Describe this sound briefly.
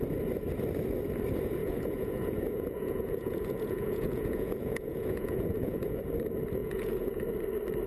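Wind rushing over an action camera's microphone on a road bike descending at about 40 km/h, with tyre noise on the asphalt: a loud, steady roar.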